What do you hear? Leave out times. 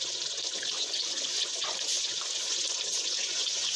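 Chicken cooking in its own released juices in a steel pot on the stove: a steady hiss of bubbling and sizzling, with small crackles and pops throughout.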